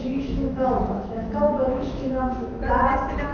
reheasal for some folklore festival
28 February 2011